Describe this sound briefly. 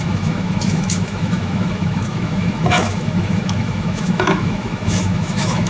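Chopped onion being scattered by hand onto a flatbread pizza base: a few soft, faint taps and patters over a low steady hum.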